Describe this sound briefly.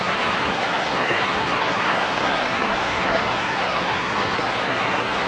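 Steady rain and wind, an even rushing hiss with no separate drops or gusts standing out.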